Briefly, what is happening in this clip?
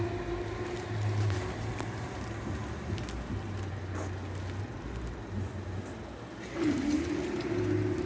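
Merseyrail electric train moving off, its motor whine rising in pitch and fading.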